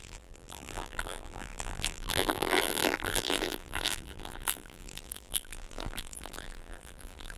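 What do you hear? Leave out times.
A person eating shrimp close to a clip-on microphone: biting, crunching and chewing.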